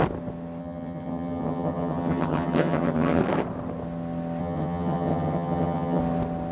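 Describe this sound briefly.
Motorboat engine running steadily underway, with rushes of wind on the microphone and water along the hull.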